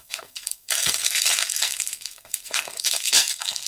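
Crinkling and rustling, as of something being handled, starting about a second in with a few sharper crackles.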